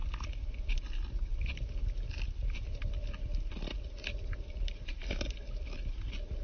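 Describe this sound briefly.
Underwater reef sound.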